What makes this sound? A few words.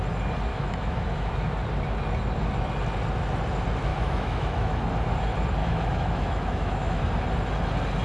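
diesel locomotive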